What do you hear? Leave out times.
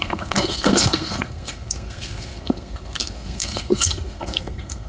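Red snow crab being eaten at close range: irregular cracks and clicks of shell being broken, cut and picked, mixed with chewing.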